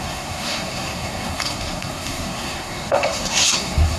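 Metal spoon clinking and scraping against a stainless steel mixing bowl while thick cupcake batter is scooped out, with a few soft taps, one sharp clink about three seconds in, and a short scrape just after it.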